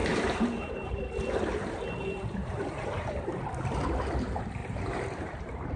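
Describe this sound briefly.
Seawater floodwater running and splashing through a narrow walled lane: a steady rush of flowing water, from a sea surge that has overtopped the coast.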